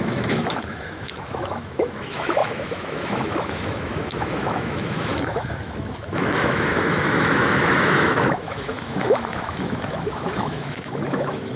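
Long breaths blown through a metal fire-blowing pipe into a small wood and paper campfire, a rush of air that is loudest for about two seconds starting about six seconds in, with sharp crackles and snaps from the fire as it catches.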